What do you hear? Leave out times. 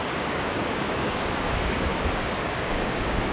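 Wind outdoors: a steady rushing hiss.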